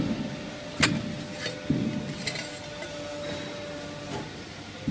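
Steady hum of a CNC pipe-bending machine, with a sharp metallic clank about a second in and another knock about two seconds in, as the bent car exhaust pipe is released from the die and lifted out.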